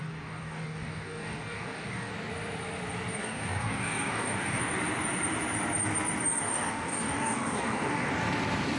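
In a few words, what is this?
bus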